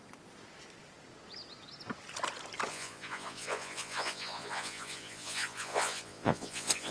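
A hooked fish splashing and thrashing at the water's surface as it is reeled up to the boat: a run of sharp, irregular splashes starting about two seconds in.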